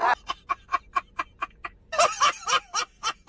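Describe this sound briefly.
Men laughing: a hearty burst of laughter.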